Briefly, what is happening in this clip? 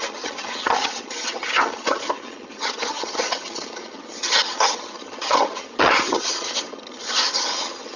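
Pages of a large hardcover recipe book being turned and smoothed by hand: repeated paper swishes and crackles with a few sharp snaps of stiff pages.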